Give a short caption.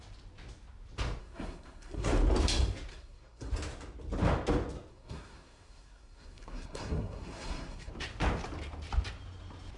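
Large plastic wheeled garbage and recycling carts being grabbed, dragged and rolled over a concrete garage floor: a run of irregular knocks, bumps and rattles.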